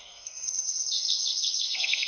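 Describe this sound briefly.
Many small birds chirping and trilling in a busy, continuous chorus, over a soft steady hiss.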